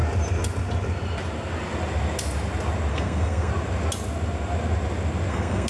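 Diesel locomotive engine idling, a steady low hum, with a sharp click repeating about every second and three-quarters.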